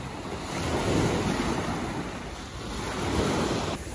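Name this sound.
ocean waves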